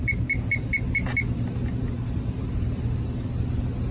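Ancel PB100 circuit probe's buzzer beeping in a quick, even run of short high beeps, about four or five a second, as its tip touches a connector pin in a continuity test. The beeping stops about one and a half seconds in, leaving a faint low hum.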